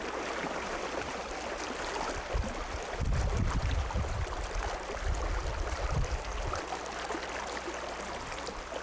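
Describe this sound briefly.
Steady rush and lapping of river water around a drifting boat.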